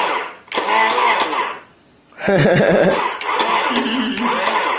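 A young child's wordless vocal sounds: babbling and excited squeals in short bursts, with a brief pause about two seconds in followed by a loud burst.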